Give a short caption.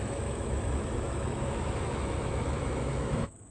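Heavy lowboy truck driving past close on a dirt haul road, its engine and tyre noise growing louder.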